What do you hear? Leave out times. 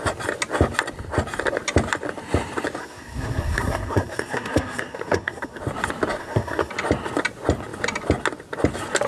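A 2.5 mm hex screwdriver driving a screw by hand into a 3D printer's belt holder. Irregular clicks and scraping from the tool and screw, with a few sharper knocks, as the screw binds and works through its threads.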